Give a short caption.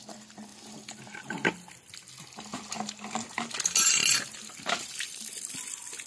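Plastic compression fittings and a pipe wrench knocking and clicking as they are worked onto a polyethylene water pipe, with water splashing from the line.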